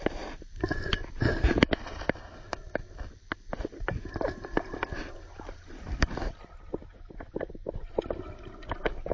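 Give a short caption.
Muffled underwater sound picked up by a camera submerged in a water-filled cave: irregular bubbling and gurgling with many short knocks and scrapes as the camera moves through the passage.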